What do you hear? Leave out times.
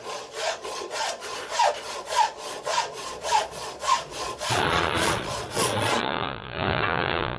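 Hand file rasping across a part clamped in a bench vise, cleaning up the screw support of a compound slide.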